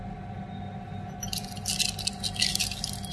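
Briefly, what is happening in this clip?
Small metal remedy pieces being handled and set into holes in a marked plate.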